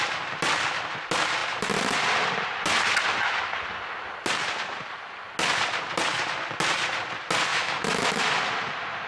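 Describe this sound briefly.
Daytime aerial fireworks shells bursting.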